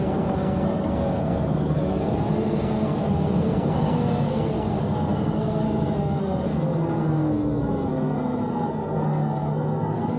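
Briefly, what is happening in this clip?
Natural-gas engine of a MAN NL313 Lion's City CNG city bus heard from inside the cabin.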